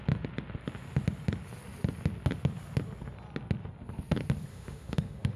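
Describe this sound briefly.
Aerial firework shells bursting in quick succession.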